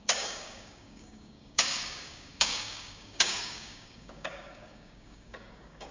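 Four sharp knocks, the first about a third of a second in and the rest roughly a second apart, each dying away in a short echo, with a few faint clicks after them.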